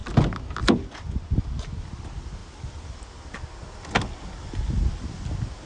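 Rear doors of a Peugeot Boxer van being opened: a few clicks and knocks from the handle and latch in the first second, then one sharp click about four seconds in.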